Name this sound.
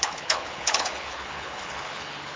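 airsoft gun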